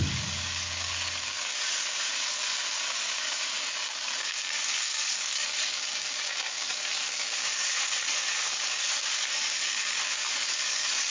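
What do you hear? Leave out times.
Bacon slices sizzling in a frying pan as wooden chopsticks turn them, a dense steady hiss.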